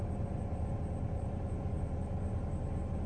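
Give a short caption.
Vehicle running with a steady low rumble.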